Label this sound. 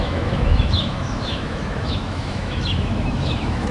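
bird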